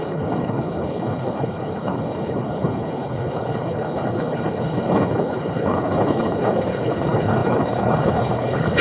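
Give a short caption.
Motorcycle under way: a steady engine hum under heavy wind and road noise.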